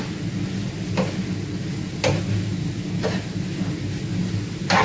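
Wooden spatula knocking against a frying pan while stir-fried noodles are tossed, a sharp tap roughly once a second, the loudest near the end, over a faint low hum.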